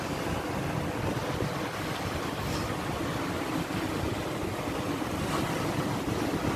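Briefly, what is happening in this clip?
Sea surf breaking and washing over a rocky shore in a steady rush, with wind buffeting the microphone in a low rumble.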